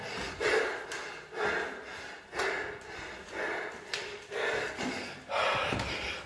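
A man breathing hard from the effort of climbing flight after flight of stairs, heavy gasping breaths coming about once a second. His footsteps land on the stair treads in between.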